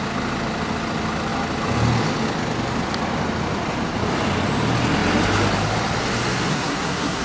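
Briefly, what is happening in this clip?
Kawasaki Z1000's 1043 cc inline-four idling through an LCI Parts aftermarket exhaust.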